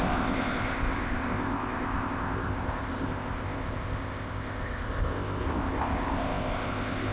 Cafova ulica, Trg Borisa Kidriča, Maribor, Slovenia - corners for one minute
one minute for this corner: Cafova ulica and Trg Borisa Kidriča